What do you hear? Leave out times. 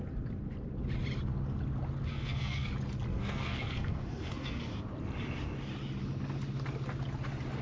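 A boat engine running as a steady low drone, with wind buffeting the microphone.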